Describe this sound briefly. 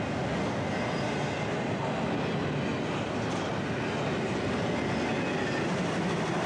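Double-stack intermodal well cars rolling past close by, a loud, steady rumble of steel wheels on the rails.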